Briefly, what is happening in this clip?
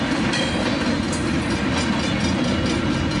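Freight train rolling steadily past at speed, its wheels running on the rails under a long string of freight cars.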